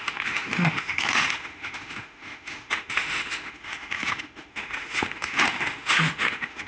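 Paper banknotes rustling and crinkling irregularly as a baby's hands grab and shuffle them.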